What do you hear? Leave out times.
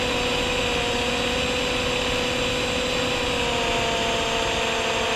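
MJX Bugs 3 quadcopter's 2S-powered brushless motors and propellers whining steadily, heard from on board over a rush of air.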